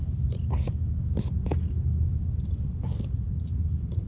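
Rain ticking irregularly on dry leaves and grass close to the microphone, a dozen or so sharp drops, the loudest about one and a half seconds in, over a steady low rumble.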